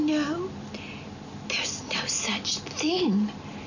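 A woman's voice speaking softly, mostly in a whisper, with a few short voiced, gliding sounds.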